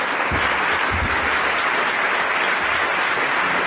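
Audience applauding steadily after a speech, with a couple of brief low thumps about half a second and a second in.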